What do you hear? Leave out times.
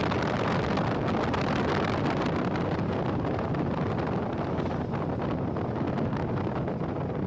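Wind buffeting the microphone while riding a 2018 Yamaha NMAX 155 scooter at about 60 km/h.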